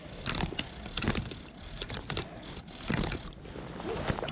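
A fly reel being wound in by hand while playing a hooked fish: irregular clicks and knocks from the reel and its handling over a steady haze of wind and water.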